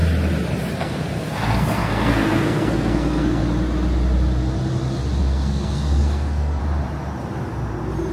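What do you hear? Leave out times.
Road traffic passing close by: the engines of cars and heavier vehicles rise and fade over a low rumble.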